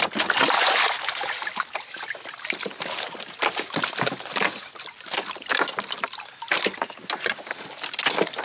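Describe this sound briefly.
Water slapping and sloshing against a kayak's hull, with irregular knocks and clicks.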